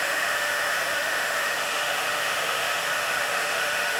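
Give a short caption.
Craft heat tool running steadily, blowing hot air over wet watercolor paper to dry it before stamping. It makes an even rushing hiss with a thin, steady high whine.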